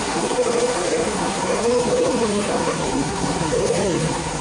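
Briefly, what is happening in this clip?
Automatic marble tile polishing line running: a steady machine drone of motors and polishing heads working on stone, with a constant hum.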